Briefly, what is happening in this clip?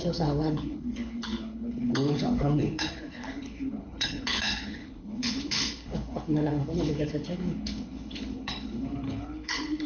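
Metal spoons and forks clinking and scraping against plates and a serving bowl while two people eat. There are many sharp clinks.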